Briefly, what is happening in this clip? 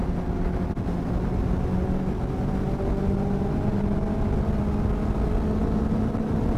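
Kawasaki Z800's inline-four engine pulling steadily under throttle at highway speed, its pitch rising slowly and evenly as the bike gathers speed in one gear, under heavy wind rush on the microphone.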